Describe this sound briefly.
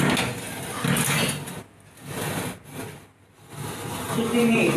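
Metal baking tray scraping and clattering as it is slid onto an oven rack.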